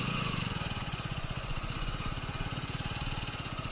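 Single-cylinder motorcycle engine running at steady low revs, an even, unbroken beat.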